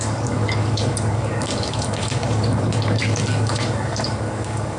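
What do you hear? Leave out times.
Whole spices (bay leaves, cinnamon, cardamom pods, cloves) crackling in hot oil as a silicone spatula stirs them around a pot.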